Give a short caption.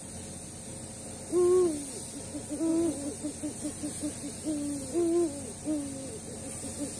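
An owl hooting.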